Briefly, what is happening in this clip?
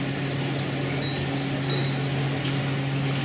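Steady low hum with faint ticks and a couple of short high chirps.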